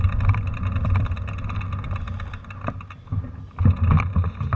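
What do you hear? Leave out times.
Mountain bike riding over a rough, rocky dirt trail, heard through a handlebar-mounted camera: constant rattling and knocking as the bike and mount jolt over bumps, over a low rumble of wind on the microphone.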